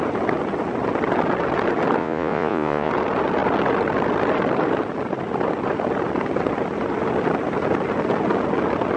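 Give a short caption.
Strong wind buffeting the microphone.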